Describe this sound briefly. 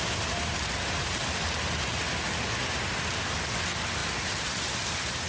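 Forest fire ambience: a steady rushing, crackling noise of burning woodland, slowly fading out.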